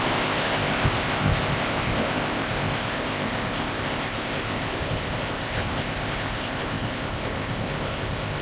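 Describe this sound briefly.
Steady rushing of water churned up in the wake of a river tour boat under way.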